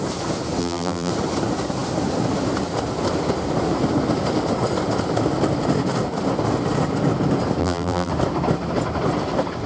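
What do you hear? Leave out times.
Bulleid 'West Country'-class three-cylinder 4-6-2 steam locomotive No. 34007 Wadebridge approaching under steam with its train, growing steadily louder.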